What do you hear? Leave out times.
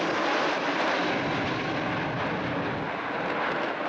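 Airbus A350's twin Rolls-Royce Trent XWB turbofans at takeoff thrust.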